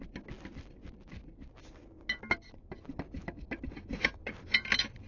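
Rapid, irregular metallic clicking and clinking from a wrench working the big crankshaft pulley nut of an old Peugeot diesel engine slowly loose, with a few louder ringing clinks near the end.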